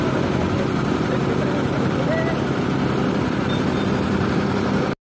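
Heavy crane diesel engine running steadily; the sound cuts off suddenly about five seconds in.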